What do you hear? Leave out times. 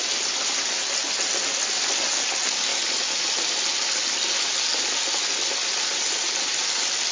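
Flour-coated Banga Mary fish frying in a pan of hot oil, a steady, even sizzle of bubbling oil.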